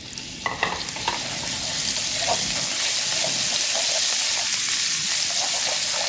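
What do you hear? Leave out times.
Minced pork frying in hot oil in a nonstick wok and being stirred with a spatula. A run of sharp taps comes first.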